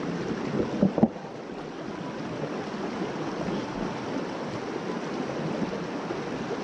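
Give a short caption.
Shallow mountain stream rushing steadily over rocks.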